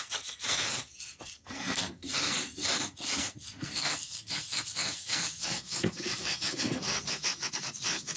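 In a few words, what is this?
rubbing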